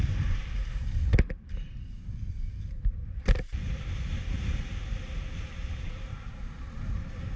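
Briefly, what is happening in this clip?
Skis sliding and scraping over groomed snow, with wind buffeting the action camera's microphone as a heavy rumble.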